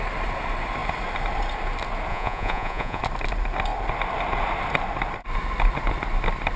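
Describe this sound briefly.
Mongoose mountain bike riding over pavement, heard through a GoPro mounted on it: a steady rush of tyre and wind noise, with frequent small rattles and clicks from the bike over bumps.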